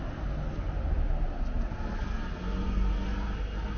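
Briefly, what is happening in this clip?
Road traffic on a city street: a steady low engine rumble from passing vehicles.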